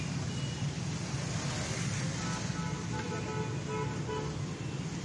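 Steady running of vehicle engines and road traffic, with faint steady high tones from about halfway through.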